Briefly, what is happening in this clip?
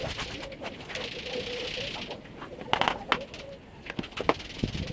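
Plastic cat litter box being handled on a tiled floor: pellet litter rustles and shifts, with a few sharp plastic clicks and knocks. A dove coos faintly in the background.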